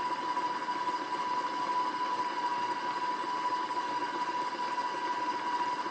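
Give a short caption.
Electric stand mixer running at a steady speed, its motor giving a steady high whine as it beats the egg, sugar and oil batter in a stainless steel bowl, whipping it until fluffy and doubled.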